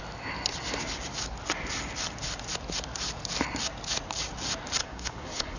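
A toothbrush scrubbing a small, thin, corroded metal find held in the fingers. It makes faint, quick scratching strokes, repeated irregularly several times a second.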